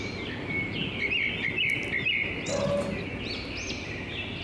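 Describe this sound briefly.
Small birds chirping in the background: repeated short, high calls over faint room noise.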